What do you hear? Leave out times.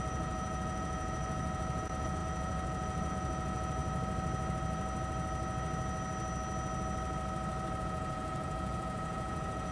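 Helicopter noise heard from aboard: a steady, dense rotor rumble with several high whining engine tones held at one pitch.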